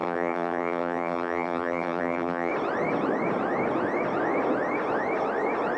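A car alarm whooping: a repeated rising tone, between two and three sweeps a second, over a loud, steady roar of Concorde's Olympus jet engines climbing away.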